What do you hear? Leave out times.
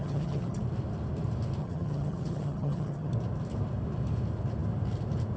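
Steady low rumble inside an E7/W7-series Hokuriku Shinkansen passenger car as the train pulls out of the station, with a few faint light clicks.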